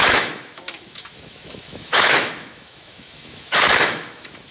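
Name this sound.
gunshot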